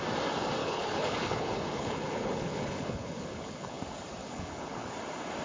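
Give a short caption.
Small surf waves breaking and washing up a sandy beach in a steady rush, swelling and easing with each wave, with wind buffeting the microphone.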